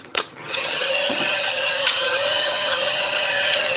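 Electric salt and pepper grinder whirring steadily as it grinds seasoning, after a few sharp clicks at the start.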